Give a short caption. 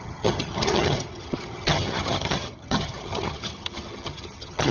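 BMX bike ridden on a tarmac street: tyres rolling over a low rumble, broken by about six sharp knocks and clacks as the wheels and pegs hit the ground and the frame rattles.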